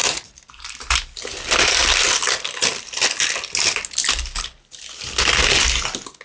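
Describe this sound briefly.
Packaging crinkling as it is handled and opened, in irregular bursts with short pauses.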